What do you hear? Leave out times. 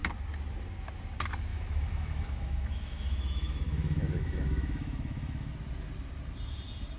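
Steady low rumble of motor vehicles.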